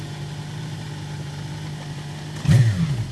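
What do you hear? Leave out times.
Open-wheel single-seater race car engine running at low revs while the car creeps along in first gear, a steady low drone with a slight waver.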